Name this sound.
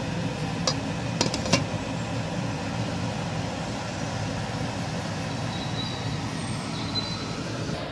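water tap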